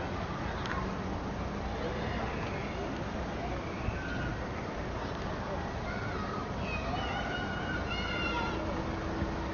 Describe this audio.
20211010 PlaçaCentreCivicParc Humans Traffic Nature Pleasant
Urban Ambience Recording at the square in front of the Baró de Viver Centre Cívic, by the playpark, Barcelona, October 2021. Using a Zoom H-1 Recorder.
Humans, Nature, Pleasant, Traffic